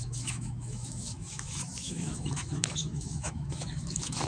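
A steady low hum with many short, light clicks and rustles scattered through it, as of a phone being handled while walking on a concrete floor.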